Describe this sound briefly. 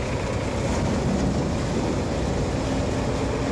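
An Eicher tractor's diesel engine running steadily under load, belt-driving a Harnam paddy thresher at work.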